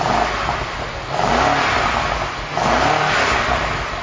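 BMW 650i's N63TU twin-turbo V8 revved three times through an aftermarket Dinan exhaust, each blip rising and falling in pitch before it drops back toward idle near the end.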